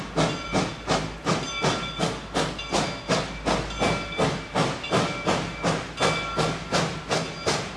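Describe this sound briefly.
Passenger railcars rolling close by with a steady roar of wheels on rail.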